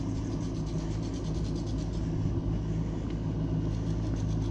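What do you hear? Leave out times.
Steady low rumble with a constant low hum, growing slightly louder over the stretch.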